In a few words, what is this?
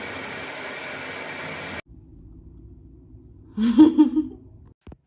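shower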